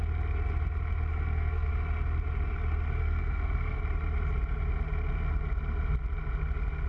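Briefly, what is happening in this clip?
Motorcycle engine running as the bike rides along, heard from on the bike, with a steady low rumble.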